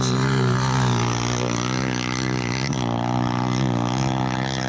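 Motorcycle engine running steadily, its pitch wavering slightly.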